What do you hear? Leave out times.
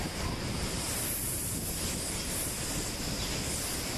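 Hurricane wind and driving rain: a loud, steady rushing with gusts buffeting the microphone.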